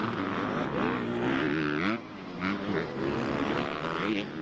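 Several dirt bike engines revving up and easing off as the bikes ride over the jumps. Their pitch rises and falls in overlapping waves, and the sound drops briefly about two seconds in.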